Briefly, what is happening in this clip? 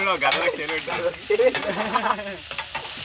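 A metal spatula stirring and scraping food as it fries in a steel pan on a gas stove, with sizzling and repeated scrapes of the spatula against the pan.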